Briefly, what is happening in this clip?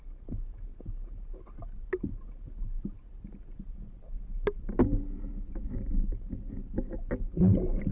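Underwater sound through an action camera's housing: a muffled, continuous rumble and sloshing of water, broken by many knocks and clicks from handling the speargun and the speared fish.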